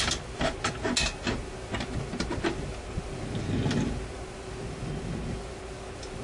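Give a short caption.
RCA Victor 65U record changer mechanism turned by hand, with clicks and clunks of its levers and cams as it is forced through its cycle.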